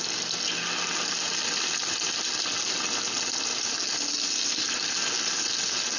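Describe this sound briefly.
King mackerel slices coated in curry powder deep-frying in hot oil: a steady sizzle.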